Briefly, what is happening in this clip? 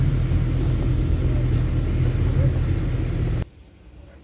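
Car cabin noise while driving on a wet road: a steady low engine and road rumble with tyre hiss.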